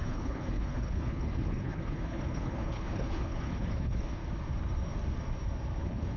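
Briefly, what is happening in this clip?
Steady drone of ship machinery on a harbour: a dense low rumble with a few constant hum tones and a faint steady high whine, unchanging throughout.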